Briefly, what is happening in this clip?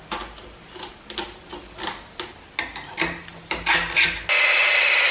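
Cordless drill boring pocket holes into plywood through a pocket-hole jig.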